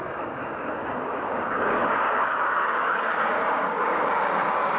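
Jet noise from a formation of jet aircraft flying over, growing louder about one and a half seconds in and staying loud.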